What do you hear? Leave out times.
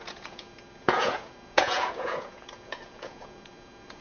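Metal tongs clinking against a Dutch oven and baking tray while roasted tomato halves drop into tomato broth with wet plops. About five separate clatters and splashes.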